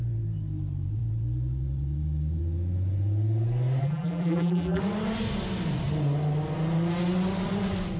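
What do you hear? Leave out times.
Volkswagen Golf Mk4 R32's VR6 engine heard from inside the cabin, accelerating through the gears: the note rises and falls back at each gear change several times, with steady cruising stretches between.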